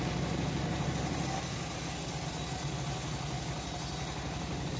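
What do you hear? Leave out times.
Home-built bandsaw mill running steadily as its blade saws lengthwise through a short teak log, with the drive engine's constant drone underneath.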